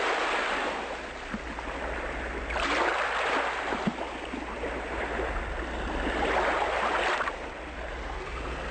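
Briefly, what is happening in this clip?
Ocean surf.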